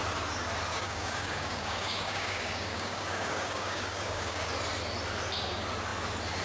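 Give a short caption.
A pack of radio-controlled 2WD buggies racing on a dirt track, giving a steady whir of motors and tyres.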